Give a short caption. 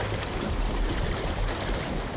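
Small sea waves lapping and splashing against breakwater boulders, with wind buffeting the microphone.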